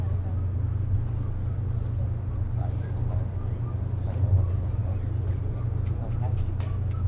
The College of New Jersey, Pennington Road, Ewing Township, NJ, USA - Outside of a TCNJ Residence Hall
This was recorded outside of The College of New Jersey's freshman Wolfe Hall. It is early evening/mid-day and it is not particularly busy. The ambience is likely from a heating unit or other machinery nearby on campus.